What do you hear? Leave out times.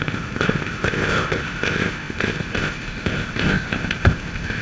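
Trials motorcycle engine running at low revs while the bike climbs over rocks and roots.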